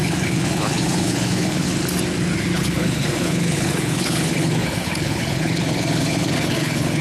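Steady low background rumble, with a few faint clicks about two, two and a half and four seconds in.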